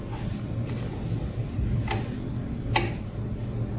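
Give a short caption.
Scattered small clicks and ticks of a cable connector and plastic fittings being handled and pushed into place inside a hematology analyzer's chassis, irregular.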